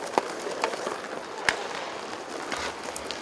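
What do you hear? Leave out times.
Inline hockey play: skate wheels rolling on the rink floor under a steady hall echo, with a few sharp clacks of hockey sticks on the puck.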